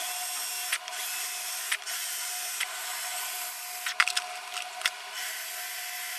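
Cordless drill running as it bores holes through a PVC part held in a vise, a steady high-pitched whir with short breaks about once a second. It cuts off shortly before the end.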